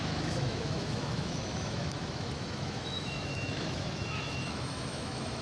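Steady street traffic: engines and tyres of passing jeepneys and cars, a dense even rumble with no single vehicle standing out.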